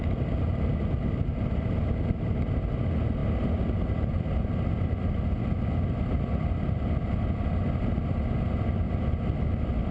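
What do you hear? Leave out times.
Harley-Davidson V-twin motorcycle engine running steadily at cruising speed, heard from a camera mounted on the moving bike, mixed with wind rushing over the microphone.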